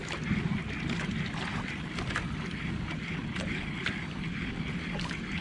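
Wind buffeting the microphone over water lapping against a small outrigger boat, a steady low rumble scattered with light sharp clicks and knocks.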